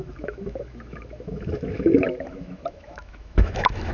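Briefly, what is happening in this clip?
Air bubbles gurgling and burbling past an underwater microphone.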